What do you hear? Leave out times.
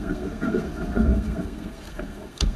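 Water slapping and sloshing around a kayak, with irregular knocks against the hull and wind buffeting the microphone.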